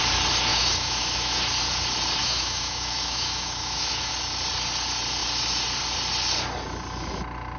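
Airbrush spraying paint onto a fishing lure body: a steady hiss of air and paint that stops near the end.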